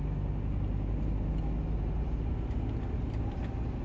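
Heavy truck's diesel engine running steadily at low speed, heard from inside the cab as the truck rolls slowly.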